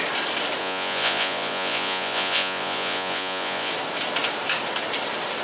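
Food sizzling in a hot pan: a steady hiss with scattered crackling pops.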